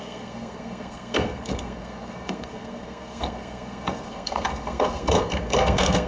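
Metal clicks and knocks as hands work apart the scissors (torque link) on a homebuilt aircraft's spring-strut landing-gear leg: a few scattered ones, then a quick cluster of knocks near the end.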